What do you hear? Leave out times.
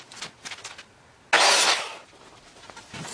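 Cordless drill running in about eight short bursts into wooden framing, each burst a whine that spins up and winds down, with knocks of wood and tools in between.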